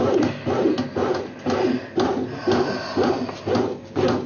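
Redmond RBM-M1910 bread machine starting its slow first knead: the paddle turns through the flour and dough in the pan with a rhythmic rubbing and scraping.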